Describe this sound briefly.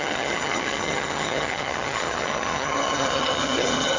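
Electric multiple-unit train running past close by.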